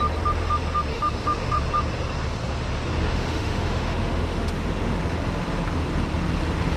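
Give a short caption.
Semi-truck's diesel engine running low and steady as the tractor-trailer backs up.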